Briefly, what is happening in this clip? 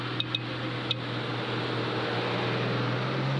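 Four-wheel-drive engines pulling along a soft sand track, over a steady rush of tyre and wind noise.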